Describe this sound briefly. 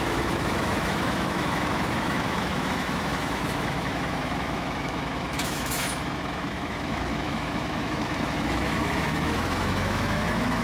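Scania P410 truck's six-cylinder diesel idling just after starting.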